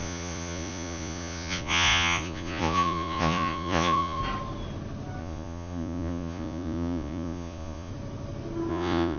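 Running noise inside the cab of an EP1 electric locomotive on the move: a steady low hum. A short hiss comes about one and a half seconds in, a brief high tone with a few clicks about a second later, and another short burst near the end.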